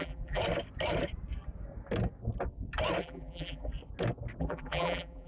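Sewing machine stitching a collar band in short stop-start runs, about one burst a second.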